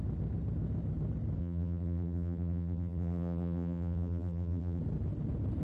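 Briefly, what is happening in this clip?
Motorcycle engines at low riding speed, the nearest engine rising and falling in pitch a few times with the throttle, over a steady rumble of wind on the microphone.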